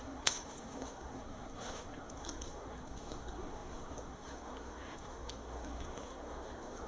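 Small wet clicks and squishes of a mini pain au chocolat being dipped into a cup of cream yogurt and bitten, with a sharp click about half a second in and a busier patch of sounds around four seconds, over a low steady hum.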